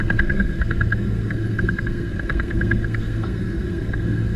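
Steady low rumble of a Boeing 767's engines and cabin while the airliner taxis at low power. Over it come several short runs of quick light ticking or rattling, about ten ticks a second, mostly in the first three seconds.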